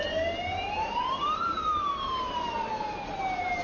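A siren wailing: its pitch climbs over about a second and a half, then slowly winds back down.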